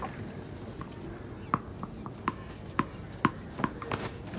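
A run of light, sharp taps, about nine of them, unevenly spaced over four seconds, with the loudest one near the end.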